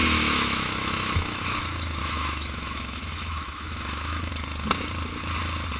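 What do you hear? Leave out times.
Sport ATV engine revving up and easing off several times as the quad is ridden over a rough dirt trail, with clattering and scraping from the machine over bumps and through brush.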